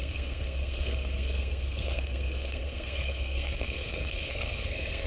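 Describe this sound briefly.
Wind rumbling steadily on the microphone under a faint hiss.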